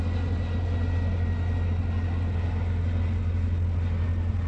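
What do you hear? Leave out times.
Fishing boat's engine running steadily, a deep even hum.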